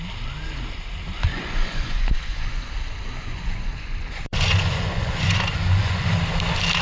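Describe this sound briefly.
Jet ski engine running steadily at speed, a constant low drone with the rush of water spray and wind over the mounted camera.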